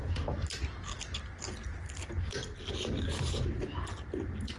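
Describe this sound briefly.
Close-up mouth sounds of a person chewing a handful of rice with fermented bamboo shoot (soibum), with wet smacking clicks throughout.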